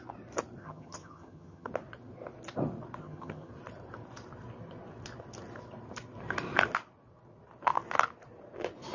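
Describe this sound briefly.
Slate pencil pieces being bitten and chewed: a rapid, irregular run of sharp crunches and clicks, broken by two short pauses.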